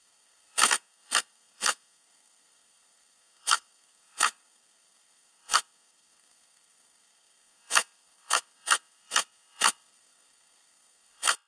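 Computer mouse button clicking: about thirteen sharp, separate clicks at uneven intervals, some in quick runs of two to five. Right at the end comes a short, louder, muffled burst of noise.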